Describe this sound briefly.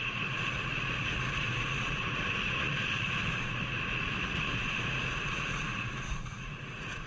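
Wind rushing over a helmet- or body-mounted action camera and skis hissing over packed snow during a downhill run, rising and falling with speed.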